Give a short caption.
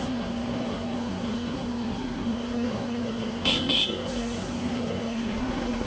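Volvo EC 300E excavator's diesel engine and hydraulics working steadily under load as it digs and swings soil over to a dump truck.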